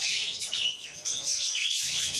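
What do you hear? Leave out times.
Zebra finches calling constantly, a dense chatter of short high nasal calls from many birds at once, with flutters of wings as more birds fly in to feed.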